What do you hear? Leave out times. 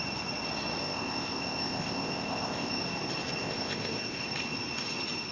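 Cicadas droning steadily on one high-pitched tone over a rushing background hiss.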